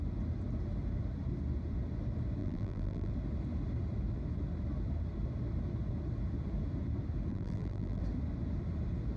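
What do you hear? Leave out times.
Steady low rumble of an airliner's jet engines and rushing air heard from inside the passenger cabin, during the descent on approach.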